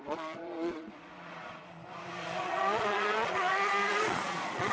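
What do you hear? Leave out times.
Rally cars at full speed on a tarmac stage, engines revving high and dropping back through quick gear changes as each car passes, several times over with abrupt breaks between passes. The first is a Porsche 911 GT3 rally car with its flat-six engine.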